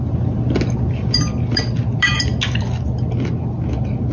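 Metal fork clinking and scraping against a ceramic plate while eating, a handful of light clinks with the loudest a little past two seconds in.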